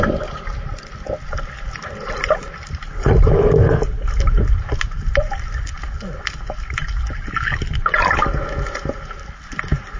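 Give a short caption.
Water heard through an underwater camera.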